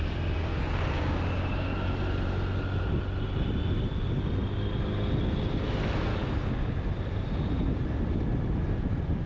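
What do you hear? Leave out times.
A vehicle driving along a road: a steady low engine drone with road noise, and faint whines that slowly rise and fall in pitch as speed changes.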